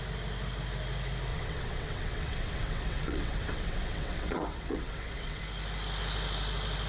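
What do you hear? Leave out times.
A Mercedes-AMG G63's twin-turbo V8 idling steadily in sport mode.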